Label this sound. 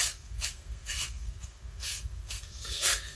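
paper scraping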